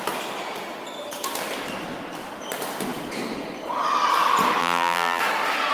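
Badminton rally in a large echoing hall: sharp racket-on-shuttlecock hits and footwork on the court floor. About two-thirds of the way in, spectators start shouting, louder than the play.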